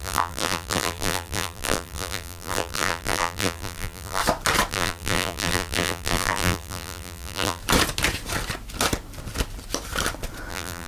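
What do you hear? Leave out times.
A deck of oracle cards being shuffled by hand.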